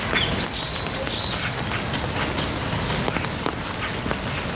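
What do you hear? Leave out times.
Rain falling, with many sharp separate drop ticks over a steady hiss.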